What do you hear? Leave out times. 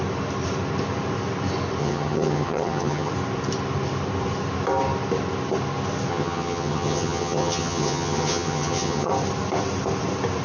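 A spatula stirring and scraping minced pork and curry paste as it dry-fries in a pan, with sharp irregular knocks of the spatula against the pan. A steady hum runs underneath.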